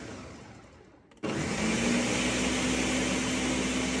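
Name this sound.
blender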